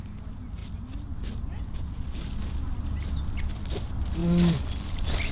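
Tent fabric rustling as a new tent is pulled out of its bag, over high, quick chirps that repeat about twice a second.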